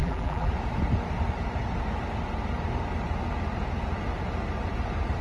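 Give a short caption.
KiHa E130 diesel railcar's engine idling with the train standing still, a steady low rumble.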